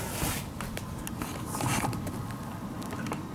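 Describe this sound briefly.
A cat's body shifting and rubbing on a tatami mat, rustling in three short bursts.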